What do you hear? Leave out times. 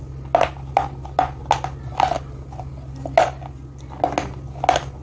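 Pieces of slate being bitten and chewed.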